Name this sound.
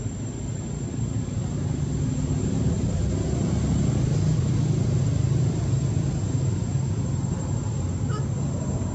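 background rumble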